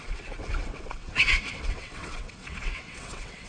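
A horse's hooves thudding on turf as it is ridden across a grass field, heard from the rider's head-mounted camera, with a steady hiss behind them. A short, loud rush of noise comes about one and a half seconds in.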